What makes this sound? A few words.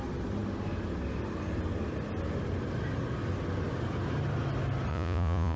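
vehicle engine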